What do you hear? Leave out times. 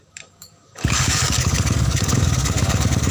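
A Honda GL100's single-cylinder four-stroke engine, fed by a newly fitted Keihin PWK 33 carburettor that has not yet been tuned, is started: a few light clicks.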